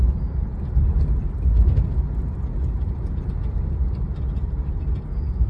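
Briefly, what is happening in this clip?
Box Chevy Caprice driving, its engine and tyre rumble heard through an open window, with irregular gusts of wind noise on the microphone.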